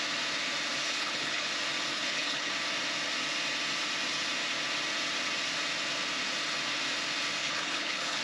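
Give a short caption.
Tractor engine running steadily with the slurry tanker's pump, filling the tanker with dairy effluent through its suction hose.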